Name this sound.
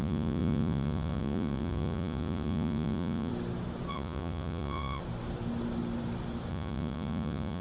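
bald eagle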